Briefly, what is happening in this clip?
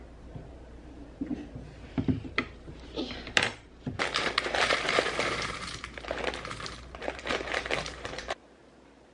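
A few knocks as a bowl is handled and set down on a table.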